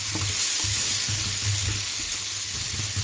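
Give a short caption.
King crab legs, onion, ginger and scallions sizzling in hot oil in a nonstick frying pan as they are stir-fried, with frequent knocks and scrapes of the spatula against the pan.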